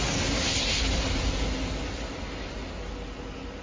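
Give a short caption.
Diesel locomotive hauling a freight train of tank wagons through a station.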